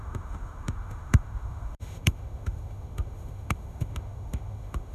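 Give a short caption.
Soccer ball being juggled and kicked.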